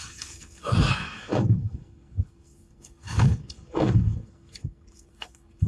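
A man sipping coffee from a cup, with sips, breaths and a few handling knocks, in short bursts separated by pauses. A faint steady hum runs underneath.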